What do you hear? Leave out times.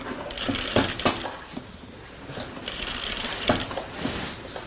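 Juki industrial sewing machine stitching in short stop-and-start runs, with irregular clicks and knocks between the runs as the stitching halts and the presser foot is lifted to turn the fabric for a spiral.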